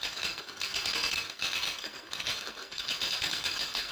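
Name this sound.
clicking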